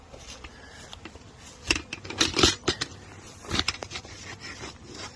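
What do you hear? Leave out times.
Honeybees buzzing steadily around their hives on a cleansing flight.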